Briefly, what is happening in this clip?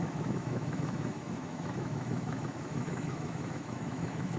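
Boat motor running steadily at trolling speed, a low, even rumble.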